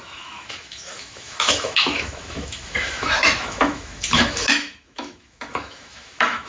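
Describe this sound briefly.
Spoons clinking and scraping against ceramic bowls on a metal serving tray, with eating sounds between the clicks.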